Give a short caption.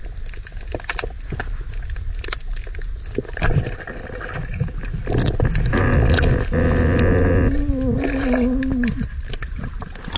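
Water sounds heard around an action camera as a spearfisher dives: a steady crackle of small clicks over a low underwater rumble.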